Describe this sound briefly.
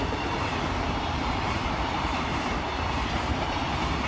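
Container freight train hauled by a JR Freight EH500 electric locomotive passing close by, its wagons running loud and steady on the rails.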